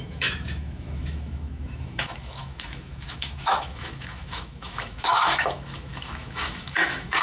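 A metal spoon clinking and scraping against a bowl while stirring turmeric into raw prawns in their marinade, in irregular short strokes with the loudest scrapes a little past halfway.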